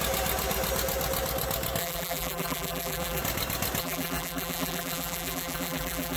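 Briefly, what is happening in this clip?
A John Deere tractor engine runs steadily, driving an M&W FR-1000 hydraulic PTO dynamometer through its PTO shaft while the dyno's load handwheel is turned.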